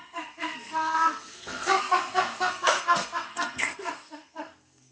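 A child's high-pitched laughter mixed with excited voices, in quick repeated bursts. It dies away to quiet about a second before the end.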